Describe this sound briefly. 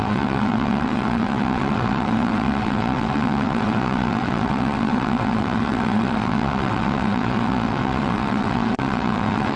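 Steady, loud cockpit noise inside an F-16 fighter in flight: the jet engine and the air rushing over the canopy blend into one constant drone with a strong low hum.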